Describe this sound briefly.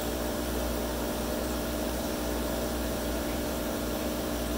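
Aquarium equipment humming steadily: a drone of several fixed tones over an even hiss, unchanging throughout.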